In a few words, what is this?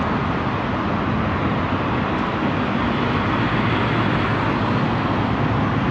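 traffic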